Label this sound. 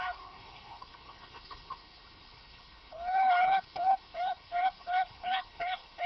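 chicken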